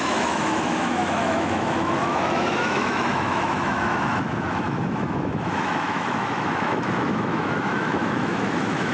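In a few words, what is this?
fire engine siren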